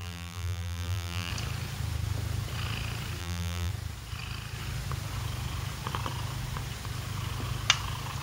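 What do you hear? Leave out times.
Domestic cat purring close by.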